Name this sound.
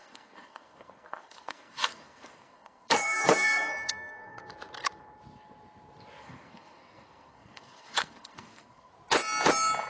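pistol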